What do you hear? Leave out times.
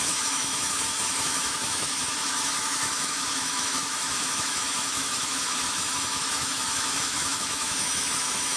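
Carriage band sawmill running with a steady whine.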